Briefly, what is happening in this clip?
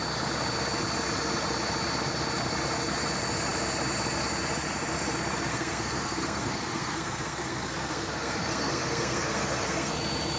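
Engine and belt-driven piston air compressors running steadily.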